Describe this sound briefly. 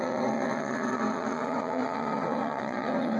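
Late model stock car's V8 engine lapping a short oval. Its pitch climbs as it accelerates down the straights and drops as it lifts for the turns, several times over.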